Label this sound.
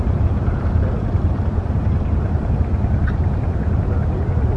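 ambient rumble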